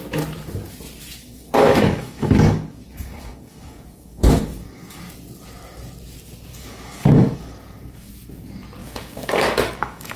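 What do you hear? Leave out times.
Scattered knocks and thuds of hands-on kitchen work, about seven in all with quiet between them, two of them much louder than the rest.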